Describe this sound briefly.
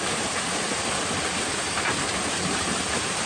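Steady rush of a small waterfall splashing into a rocky pool and a forest stream running over boulders.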